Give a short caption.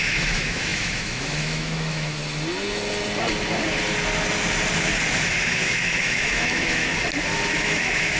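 Stand-up jet ski engine running hard under wind and water rush.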